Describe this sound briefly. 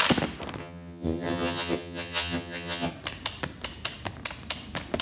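Homemade LEGO rubber-band rifle firing on automatic.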